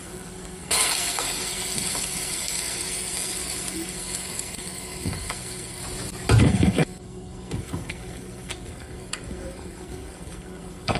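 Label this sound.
frying chicken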